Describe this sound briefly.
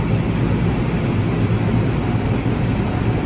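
NJ Transit bilevel passenger coach rolling slowly by, with a steady low rumble and hum.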